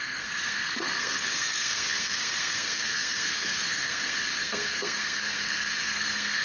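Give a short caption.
Battered green chillies deep-frying in hot oil in an iron karahi.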